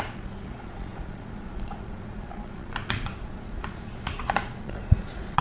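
Scattered computer keyboard keystrokes and mouse clicks, a few at a time, with one louder thump about five seconds in, over a steady low hum.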